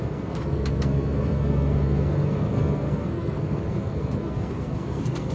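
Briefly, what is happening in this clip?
Steady low rumble of a car's engine and tyres on the road, heard from inside the cabin while driving.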